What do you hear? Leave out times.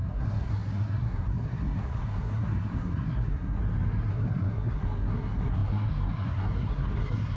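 Car cabin noise while driving: a steady low rumble of engine and tyres on the road, heard from inside the car.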